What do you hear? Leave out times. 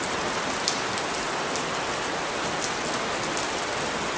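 Steady rain falling, with scattered sharp ticks of individual drops striking a surface.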